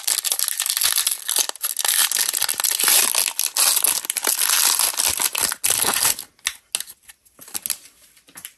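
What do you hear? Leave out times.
Foil wrapper of an Upper Deck AEW trading card pack being torn open and crinkled.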